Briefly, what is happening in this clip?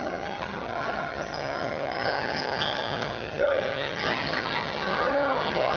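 Basketball bouncing on a hardwood gym floor amid the chatter of players and spectators, echoing in the hall.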